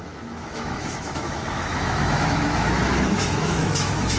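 A Mercedes-Benz fire engine's diesel engine running as the truck drives past, getting louder over the first two seconds. No siren is sounding.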